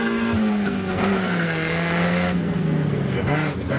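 Miata kart's four-cylinder Mazda Miata engine running under way, its note holding and then dropping in pitch about a second in and again near three and a half seconds.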